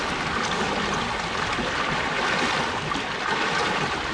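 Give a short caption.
Floodwater rushing across a road.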